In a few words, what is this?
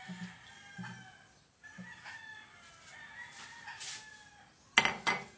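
rooster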